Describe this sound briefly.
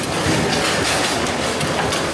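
Table football in play: a dense, steady clatter of clacks and knocks from the ball striking the figures and the rods banging.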